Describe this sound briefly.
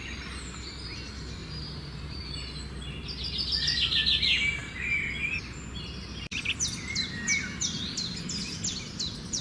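Several birds chirping and singing.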